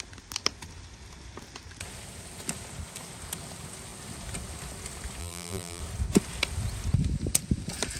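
Wood fire crackling and popping under a steel cooking pot. From about one and a half seconds in there is a steady sizzle as raw meat pieces fry in the hot tomato paste and onions, with a few dull thuds near the end as more pieces drop into the pot.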